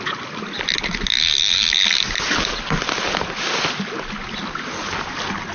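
Splashing water in a small creek while a hooked brown trout is played. A burst of splashing starts about a second in and lasts about a second, followed by a few light knocks and a shorter splash.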